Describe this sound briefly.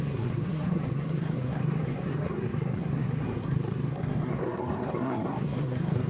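Engine of a moving road vehicle heard from on board: a steady low drone that holds level throughout.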